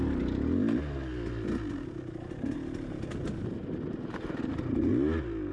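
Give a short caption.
KTM 200 two-stroke dirt bike engine under way on a trail, the throttle worked on and off over and over so the pitch keeps rising and falling.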